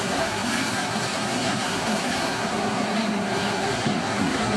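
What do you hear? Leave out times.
Ford 8670 tractor and a forage harvester running together while chopping maize into the trailer.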